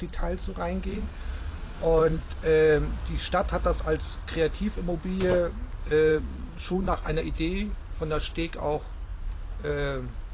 Das Grundstück in der Eifflerstraße ist von der Finanzbehörde Hamburg als Kreativimmobilie ausgeschrieben worden. Kurt Reinke (STEG) erläutert dem Gartenkunstnetz das Kaufangebot und den Bebauungsplan der STEG.
Schanzenviertel